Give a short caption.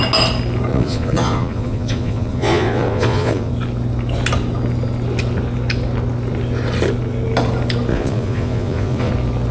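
Metal spoon and tongs clinking against ceramic bowls and an earthenware hot pot.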